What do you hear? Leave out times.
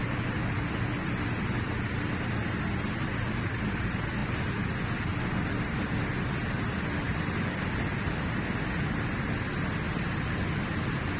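Steady, even noise of a puffed corn snack processing line running, its conveyors, motors and fans blending into one unchanging din.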